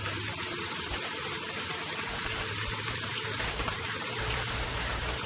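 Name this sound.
rain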